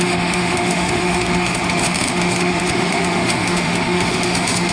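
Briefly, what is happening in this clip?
Crackling, hissing arc welding at the steel splice joint of a concrete pile, over an engine running steadily.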